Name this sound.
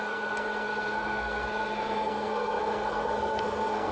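popcorn popper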